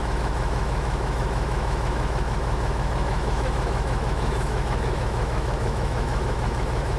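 Truck engine running steadily, driving the hydraulics of a truck-mounted log-loading crane as its grapple handles logs.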